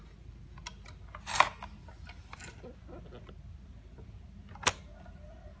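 Clicks and knocks of a guitar and its hard case being handled, with a sharp click about one and a half seconds in and another about four and a half seconds in.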